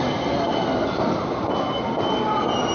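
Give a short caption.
Keio 1000-series electric train creeping to a stop at a platform, its running noise joined by thin, steady brake squeal tones.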